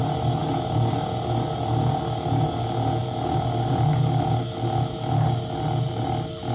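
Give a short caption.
Vintage Ajax horizontal milling machine running at about 100 rpm, driven by an 8-pole three-phase motor on a VFD, its 5-inch cutter taking a cut about 8 mm deep in aluminium.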